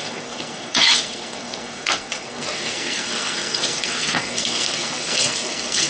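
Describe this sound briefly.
Kitchen fish-prep sounds: scattered knocks and clicks of a knife and utensils on a cutting board and dishes.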